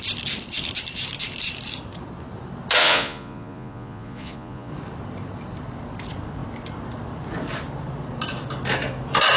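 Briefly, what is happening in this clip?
Metal tools and parts being handled.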